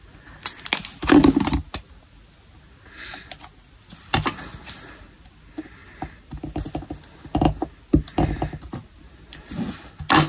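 Small handling sounds of papercraft work: faint clicks, taps and rustles of a glue bottle, a pick tool and small paper pieces on a cutting mat, with a sharper knock about a second in and another near the end.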